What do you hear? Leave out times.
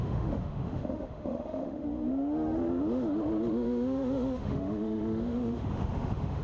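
Beta RR 300 two-stroke enduro engine revving hard under full throttle, its pitch climbing and falling over and over through the gear changes, with a few brief drops as the throttle is closed. Heard from a helmet camera on the rider.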